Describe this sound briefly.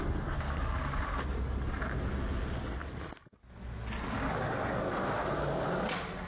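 Skateboard wheels rolling on pavement and concrete, with sharp clacks of the board popping and landing. The rolling stops abruptly several times as one take cuts to the next.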